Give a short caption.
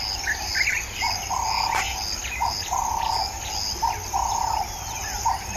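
Nature ambience: a steady pulsing chorus of insects.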